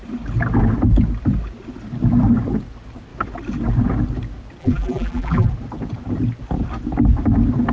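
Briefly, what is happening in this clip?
Canoe being paddled.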